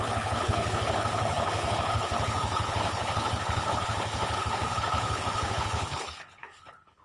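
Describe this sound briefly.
Honda Vario scooter engine idling with its CVT open, a rough grinding noise coming from the rear pulley, which the mechanic suspects is a worn pulley bearing.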